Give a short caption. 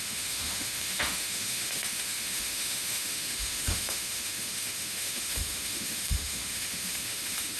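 Sausages frying in a nonstick pan, the cooking juices boiled off so they sizzle in their own fat.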